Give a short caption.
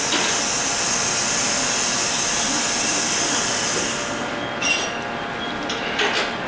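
JR 285 series electric sleeper train standing at the platform: a steady high hiss over the hum of its onboard equipment.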